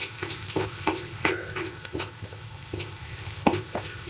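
A plastic spatula stirring a sizzling garlic-and-chilli sauce in a non-stick kadhai, with irregular scrapes and knocks against the pan, several a second, over the steady sizzle. A low steady hum runs underneath.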